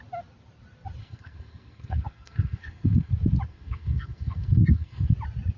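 Grey francolin making soft, low clucking notes in quick irregular runs that grow louder about halfway through, with scattered short high chirps over them.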